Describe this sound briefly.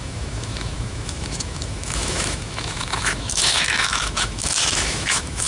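Foam-bead slime (floam) crackling and popping as it is squeezed and worked out of a glass jar.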